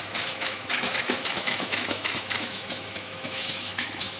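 Automatic card labeling machine running, with quick, uneven mechanical clicking and clatter several times a second over a faint steady hum as cards feed along its conveyor.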